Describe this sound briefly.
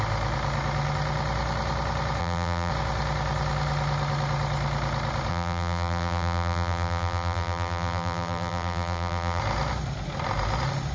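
Detroit 6-71 two-stroke inline-six diesel running steadily at idle, with its rocker cover off so the valve train is open.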